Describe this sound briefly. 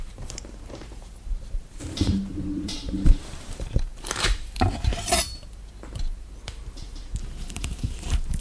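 Close-miked sounds of deer heart being handled and cut on a wooden cutting board: scattered taps and clicks as the slices are set down and moved.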